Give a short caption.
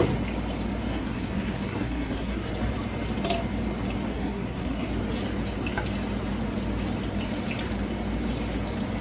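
Ripe plantain slices sizzling steadily in hot oil in a frying pan, with a few light clicks of a utensil against the pan as the slices are turned.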